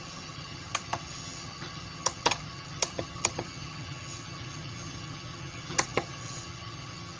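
Buttons on the keypad of an offline CNC controller being pressed one at a time: about five presses, each a pair of sharp clicks, over a low steady hum.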